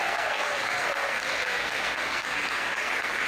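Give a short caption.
Audience applauding steadily throughout.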